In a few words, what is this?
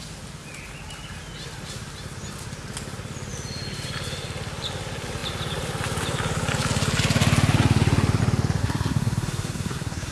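vehicle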